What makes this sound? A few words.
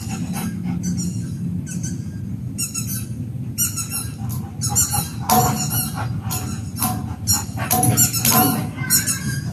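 dog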